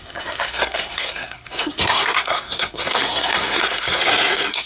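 Packaging crinkling and rustling as a ration beverage bag and sports-drink powder packet are handled, with many small crackles that get busier about two seconds in.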